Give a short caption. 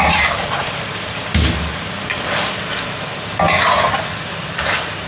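Metal spatula stirring and scraping mutton on a hot tawa.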